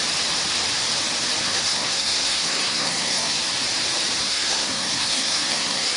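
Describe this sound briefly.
Fountain jets spraying up and splashing down into a pool, a steady unbroken rush of falling water.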